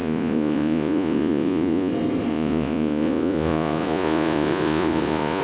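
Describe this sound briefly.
Cabin sound of a twin-turbo Lamborghini Huracán's V10 at about 265 km/h in sixth gear, with heavy wind and road roar. The engine note wavers and rises slightly a few times.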